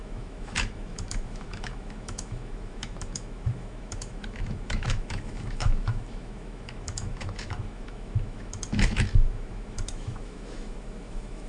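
Computer keyboard typing: scattered key clicks, with a quick run of louder strokes about eight and a half seconds in, over a faint steady low hum.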